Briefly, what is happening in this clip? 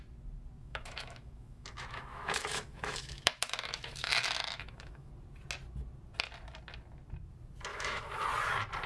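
Plastic polyhedral dice clicking and rattling against each other and the wooden desk as they are scooped up, pushed around and set down in piles by hand, in irregular clusters of clicks with short pauses between.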